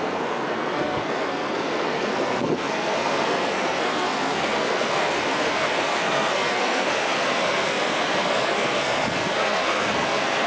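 Rough storm surf breaking on a sand beach, with wind buffeting the microphone: a steady, even rush of noise. A brief knock about two and a half seconds in.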